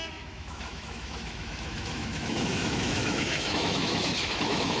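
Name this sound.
train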